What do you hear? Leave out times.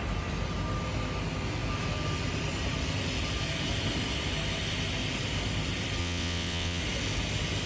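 TIG welding on stainless steel pipe: a steady hum with the hiss of the arc.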